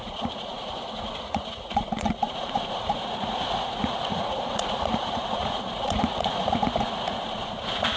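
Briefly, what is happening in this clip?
Mountain bike riding over a gravel track and through dry fallen leaves, heard from a camera mounted on the bike: steady tyre noise with the bike rattling and knocking sharply over bumps.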